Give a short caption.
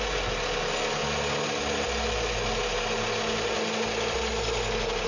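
Heavy boat-stacker forklift's engine running under load as the mast tilts and the long forks are lowered, with a steady tone over the engine and changing low notes as it works.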